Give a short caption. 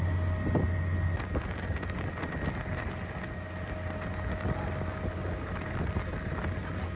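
Tour boat's motor running steadily underway, a low hum with a thin steady whine above it, with wind buffeting the microphone.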